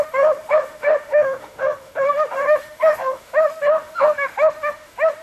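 Beagles baying on a rabbit's track, giving short, repeated hound calls about three a second without a break.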